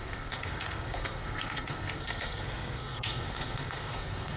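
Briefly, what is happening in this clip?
Plastic Pyraminx puzzle being turned by hand.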